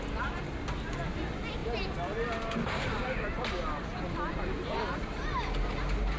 Binaural recording of the square. Elenvth of several recordings to describe the square acoustically. At the children's day the square was full of entertainment for children, beyond others a magician whose show is audible. There is one omission since the children were too loud...